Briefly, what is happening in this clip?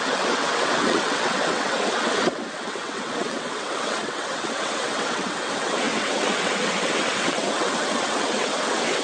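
The steady rushing roar of Niagara's Horseshoe Falls, heard from the brink above the plunge.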